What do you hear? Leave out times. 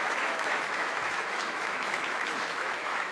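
Audience applauding.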